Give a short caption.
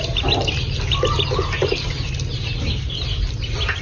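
A brood of ducklings peeping in many short, scattered calls, with light splashing and dabbling of water in a metal basin as they swim. A steady low hum lies underneath.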